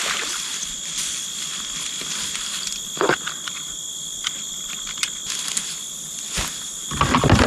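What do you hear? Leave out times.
Insects trilling steadily in the grass. Over them come scattered rustles and knocks from a garden hose and its fittings being handled and from steps in tall grass.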